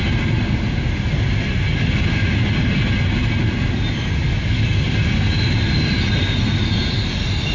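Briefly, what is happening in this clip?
Frecciarossa high-speed electric train rolling slowly past and gathering speed, with a steady low rumble of wheels on rails. Thin high-pitched wheel squeals come and go over the rumble.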